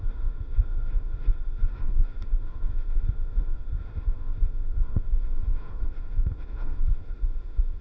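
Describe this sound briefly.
Mountain bike rolling along a dirt forest track, heard through a handlebar-mounted camera: a steady rumble of the tyres on the ground mixed with wind on the microphone, broken by frequent sharp knocks and rattles as the bike goes over bumps.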